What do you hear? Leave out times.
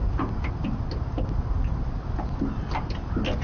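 Water lapping and plopping against the bow of a 14-foot jon boat, with many scattered light ticks and clicks over a steady low rumble.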